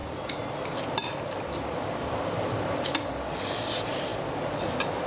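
Metal spoon and chopsticks clinking and scraping against a ceramic bowl of rice: a few sharp clinks, with a short scrape about two thirds of the way through.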